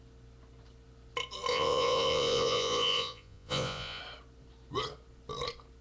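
A man belching loudly: one long, pitched belch of about two seconds, then a shorter belch and two brief ones.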